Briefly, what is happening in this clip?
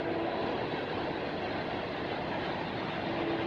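Freight train cars rolling past.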